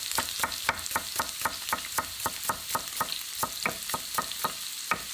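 Kitchen knife slicing a green onion on a wooden cutting board in quick, even chops, about four a second, stopping about three and a half seconds in with one last chop a second later. Tofu frying in oil sizzles steadily underneath.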